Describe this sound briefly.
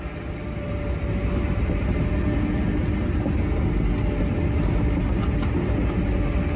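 Hyundai excavator's diesel engine: a low hum broken by a few sharp knocks.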